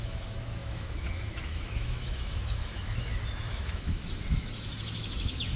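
Outdoor rural ambience: a steady low rumble with faint, scattered bird chirps.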